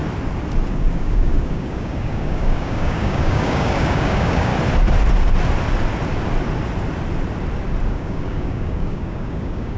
during storm
the city, the country & me: march 7, 2013
Mecklenburg-Vorpommern, Deutschland, European Union